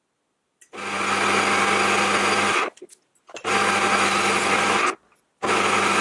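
Metal lathe running with a steady low hum, turning the end of a phosphor bronze workpiece. After about a second of silence it comes in three stretches, each starting and stopping abruptly.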